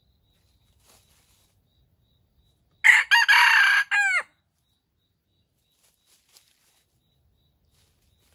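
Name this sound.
rooster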